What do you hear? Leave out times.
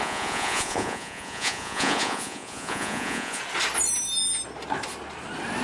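Peterbilt 320 garbage truck with an Amrep automated side-loader arm at work.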